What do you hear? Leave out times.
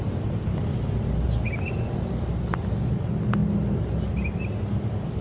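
A steady, high insect drone.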